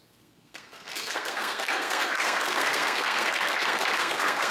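Audience applauding: the clapping starts about a second in after a moment of near silence and quickly builds to steady applause from many hands.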